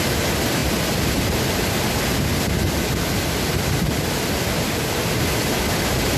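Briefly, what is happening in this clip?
Small waterfall pouring through a stone weir into a pool: a steady, even rush of falling water.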